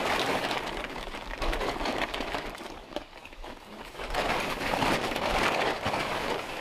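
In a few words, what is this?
tarp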